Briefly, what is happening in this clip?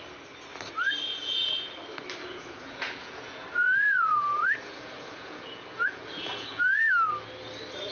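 Someone whistling short phrases of clear single notes, about seven in all, each rising and falling or wavering up and down, with pauses between them.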